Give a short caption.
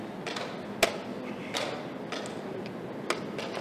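Wooden chess pieces being set down hard and the chess clock's buttons slapped in quick alternation.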